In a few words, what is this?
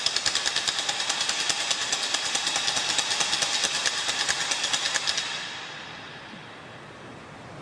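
wooden clapper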